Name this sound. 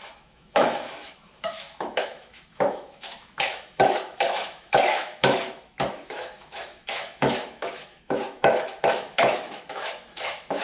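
mud pan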